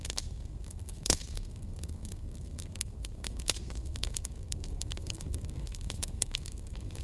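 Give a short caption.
A fire burning, crackling with frequent irregular sharp pops over a steady low rumble.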